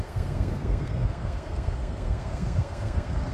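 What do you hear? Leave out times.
Wind buffeting the microphone in an uneven low rumble, over a steady hiss of sea surf breaking on rocks.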